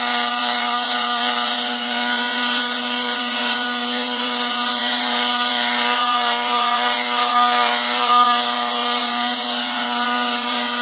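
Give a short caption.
Electric palm sander running at a steady speed, its motor giving a constant hum, with the sandpaper pad pressed against the sole of a bare foot.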